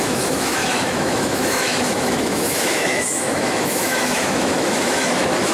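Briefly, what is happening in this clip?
A BNSF double-stack container freight train rolling past at close range: the steady, loud rumble and clatter of steel wheels on the rails as the cars go by, without a break.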